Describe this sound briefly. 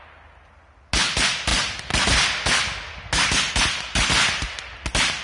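A pack of Golden Dragon Korsar-1 firecrackers going off in a chain: about twenty sharp bangs at irregular intervals, some single and many bunched close together, each trailing off in a fading echo.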